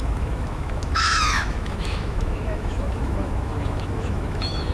Schiffsteg, warten auf Überfahrt, Luino - Cannobio
Schiff, Luino-Cannobio, Winteratmosphäre, Möven, Motorengeräusche, Wartende, Passagiere